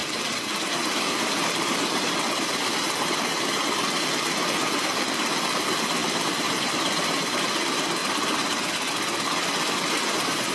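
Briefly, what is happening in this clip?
Kaman K-MAX helicopter's turboshaft engine and intermeshing twin rotors running steadily on the ground, a steady high whine over a dense rush of engine and rotor noise.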